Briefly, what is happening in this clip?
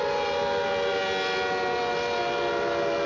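Mechanical air-raid sirens sounding an alarm, several at once.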